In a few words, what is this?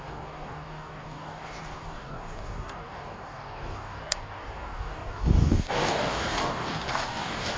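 creek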